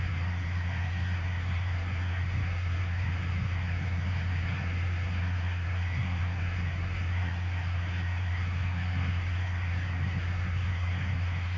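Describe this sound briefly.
Cessna Hawk XP's six-cylinder Continental IO-360 engine and propeller droning steadily in flight, heard from a camera mounted outside on the airframe, with a hiss of passing air.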